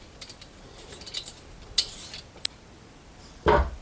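Vegetable peeler scraping the skin off a raw potato in a few short strokes. Near the end comes one loud thud and splash as the peeled potato is dropped into a metal pan of water.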